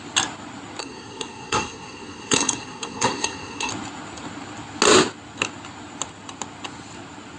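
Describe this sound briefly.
Small sharp metallic clicks and taps of steel tweezers working on a button-cell battery in an open wristwatch case during a battery change, scattered and uneven.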